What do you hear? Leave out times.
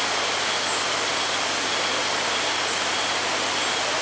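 Steady rushing of flowing water.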